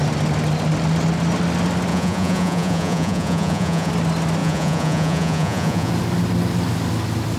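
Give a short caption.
Fordson Super Dexta tractor's three-cylinder diesel engine running under load as it drives a side-mounted JF MS5 combine harvester through wheat.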